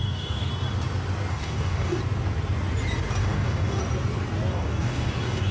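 Juice being poured from a steel jug through a strainer into a glass, over a steady low hum.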